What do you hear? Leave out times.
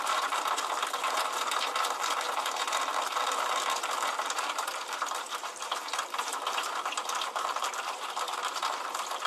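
Water trickling out of a downspout and splashing onto wet paving, heard as a steady, dense crackle of small splashes with no low rumble.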